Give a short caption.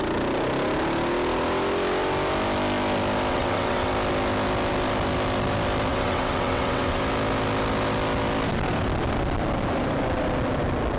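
Built Predator 224 single-cylinder four-stroke engine on a small motorbike, running on an E50 ethanol mix through a 30 mm PWK carburettor, with wind on the microphone. It runs at low, steady revs for about half the time.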